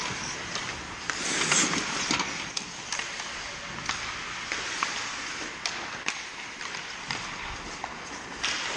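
Ice hockey play: skate blades scraping on the ice, with many sharp clacks of sticks and puck and a couple of louder scraping swells. Players' voices call out faintly now and then.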